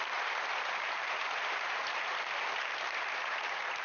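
Crab omelet deep-frying in a wok of hot oil: a steady sizzling hiss with faint crackles.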